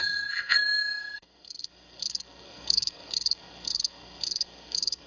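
A bicycle bell rings twice and is cut off about a second in. Then a cricket chirps steadily, short pulsed chirps about twice a second.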